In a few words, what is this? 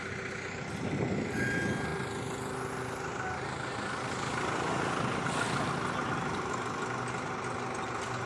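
crane engine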